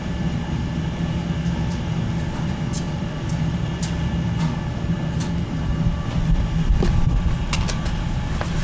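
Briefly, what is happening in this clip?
A steady low mechanical hum.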